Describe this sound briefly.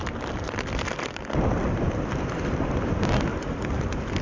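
Typhoon wind and heavy rain: strong gusts buffet the microphone in a loud, steady rumble, with a dense spatter of sharp ticks from rain and debris striking.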